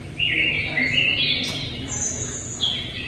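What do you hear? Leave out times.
Small birds chirping faintly: a string of short, high chirps repeating on and off.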